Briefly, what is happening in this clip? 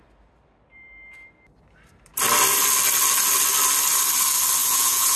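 A few light metallic clicks.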